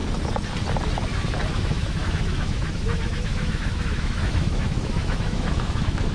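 Steady rumble and hiss of a chairlift bottom station running, its bullwheel and loading conveyor turning, with wind on the microphone and a couple of sharp clicks near the end.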